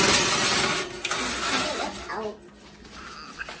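Metal baking sheet scraping and rattling as it is slid onto a wire oven rack, loudest in the first second and then fading.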